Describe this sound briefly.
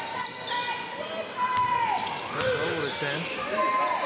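A basketball dribbled on a hardwood gym floor, repeated bounces mixed with the voices of players and spectators, echoing in a large gymnasium.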